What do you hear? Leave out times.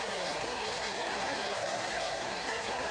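A long freight train of tank cars rolling past: steady noise of steel wheels running on the rails, with a clickety-clack of wheels over rail joints.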